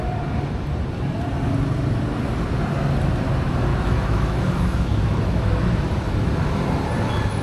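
Low, steady rumble of nearby road traffic, swelling a little through the middle as a vehicle seems to pass.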